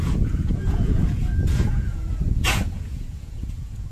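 Low rumble of wind buffeting the microphone, with three short scraping sounds spread through the first three seconds.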